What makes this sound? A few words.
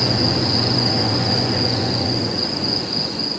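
insects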